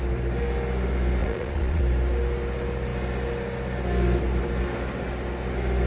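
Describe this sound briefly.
Liebherr R 936 crawler excavator running under load.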